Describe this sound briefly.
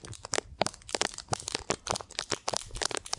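Crinkling and crackling of plastic candy packaging handled close to the microphone, a dense run of small sharp cracks.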